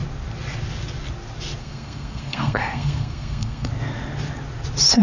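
A few faint light taps and rustles from a hand on a fanned-out deck of tarot cards, then near the end a soft, low voice.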